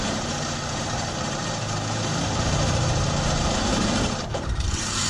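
Cordless drill running in two long runs against the arch tube, its pitch shifting under load, with a short break about four seconds in.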